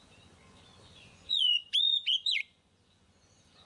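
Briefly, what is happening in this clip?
Oriental magpie-robin singing in loud bursts of whistled phrases, sweeping notes with quick high trills above them.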